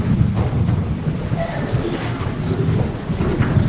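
Low, uneven rumble of footsteps and movement across the floor, with faint scattered knocks.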